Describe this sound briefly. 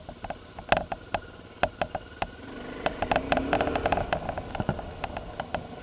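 Single-cylinder motorcycle engine running as the bike is ridden over dirt and grass, with many sharp clicks throughout.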